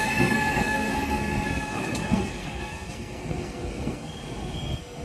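Yellow RegioJet passenger train, an electric locomotive with coaches, rolling along the station platform with a low rumble of wheels on rail. A steady high squeal of wheels or brakes fades out about three seconds in.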